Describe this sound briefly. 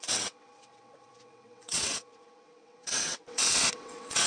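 MIG welder laying short tack welds on a steel bicycle fork tube.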